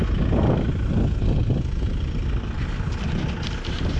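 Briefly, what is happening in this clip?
Wind buffeting the microphone.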